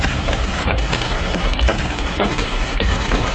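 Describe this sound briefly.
Rain falling on a car's roof and windshield, heard from inside the car: a steady wash of rain with many separate drops striking at irregular moments.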